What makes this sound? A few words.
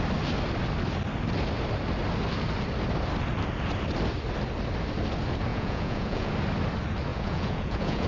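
motorcycle engine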